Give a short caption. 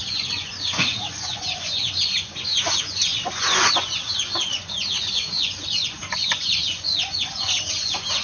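Chickens clucking and cheeping: a steady stream of quick, high, falling chirps.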